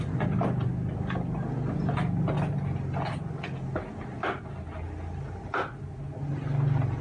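Cardboard tool box being handled and opened by hand: a string of light taps and scrapes of cardboard, with two sharp snaps a little past the middle, over a steady low hum.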